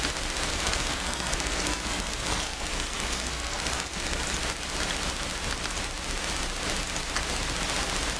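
Steady, loud microphone noise: an even hiss across all pitches over a strong low hum, with a few faint ticks, from a poor-quality recording.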